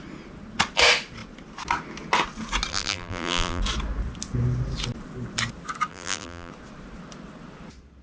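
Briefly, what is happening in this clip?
Sharp plastic clicks and snaps from handling a DJI Mini 3 Pro drone as its folding arms are swung open and the clear gimbal protector is pulled off, a dozen or so irregular clicks in a small room.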